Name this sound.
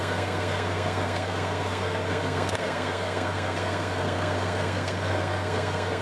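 drilling rig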